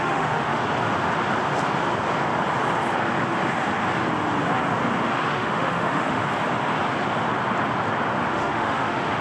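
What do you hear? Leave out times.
Steady airport noise dominated by jet engines running at taxi power across the airfield. The sound is an even noise that holds the same level throughout, with no sharp events.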